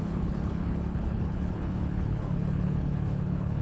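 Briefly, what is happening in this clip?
Honda Super Cub 125's single-cylinder engine running at a steady cruise, under a constant rush of wind noise.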